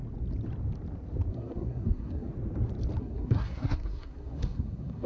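Wind buffeting the microphone in a steady low rumble, over sea water around a kayak. About three and a half seconds in there is a brief, sharper noisy burst.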